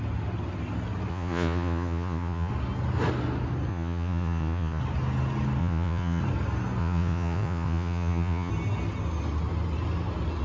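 Monster truck engines running and revving: a deep, loud, steady rumble whose pitch rises and falls with the throttle, with two short sharp knocks about one and a half and three seconds in.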